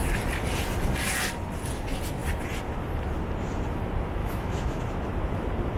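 Steady low rumble of city ambience, with a few faint scuffs and rustles in the first few seconds.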